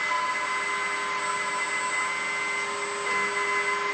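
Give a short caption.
Electric hydraulic pump of a 1/14-scale LESU Komatsu PC360 RC hydraulic excavator running with a steady whine while the boom is raised by hydraulic pressure.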